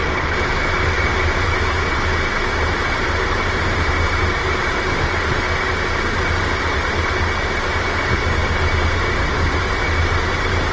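Steady low mechanical hum of a running motor under a constant hiss, unchanging throughout.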